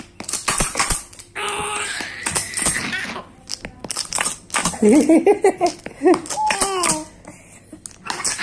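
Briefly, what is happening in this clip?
A baby babbling and squealing.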